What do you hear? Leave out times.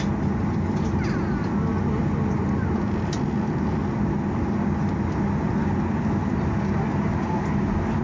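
Steady, low cabin drone inside a Boeing 737-800 on the ground before takeoff, its CFM56-7B engines at idle.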